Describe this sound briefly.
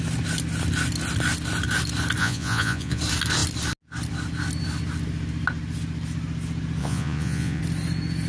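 Roasted cumin seeds being ground by hand on a stone grinding slab (shil-nora), a rhythmic scraping and crunching of stone on stone over the crisp dry seeds.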